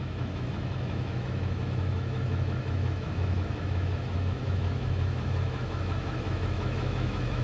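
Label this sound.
vehicle engine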